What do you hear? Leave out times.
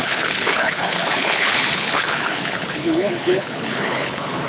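Steady rushing noise of mountain bikes riding a dirt trail.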